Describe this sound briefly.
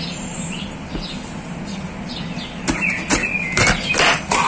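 Birds chirping in the background, with short scattered calls throughout.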